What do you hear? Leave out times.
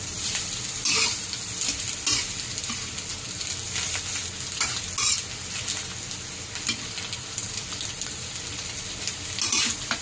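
Egg omelette with bologna frying in a metal wok with a steady faint sizzle.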